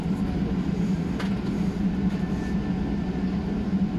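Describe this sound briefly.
Cabin noise inside a Boeing 737-800 taxiing after landing: a steady low drone and rumble from the idling engines and the rolling airframe, with a constant hum and no change in level.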